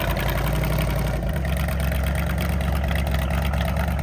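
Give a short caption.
Lifted mud-bogging Jeep's engine running and pulling away at low speed.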